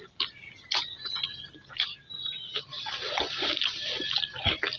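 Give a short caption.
Close-miked chewing of fried vegetable strips and water-soaked rice eaten by hand: wet mouth smacks, clicks and soft crunches.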